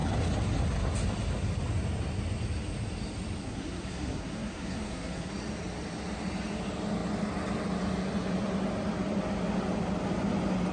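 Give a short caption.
Staten Island Railway subway train moving along the station platform.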